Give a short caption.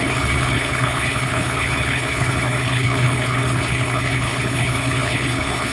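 Paramotor's two-stroke engine and propeller running steadily at cruise throttle in flight, heard close up from the pilot's harness.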